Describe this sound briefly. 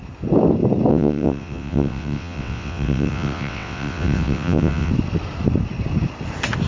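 Wind buffeting the camera microphone in uneven, low rumbling gusts.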